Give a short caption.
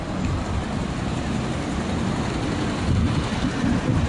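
Wind buffeting the microphone of a moving e-bike in a sandstorm.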